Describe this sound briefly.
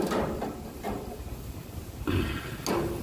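Metal tongs clanking against the grill grate and skewers as chicken skewers are turned on a gas grill. There are a few sharp knocks.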